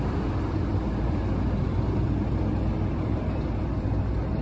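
Engine running steadily with a low rumble as a boat is launched off its trailer on a slipway.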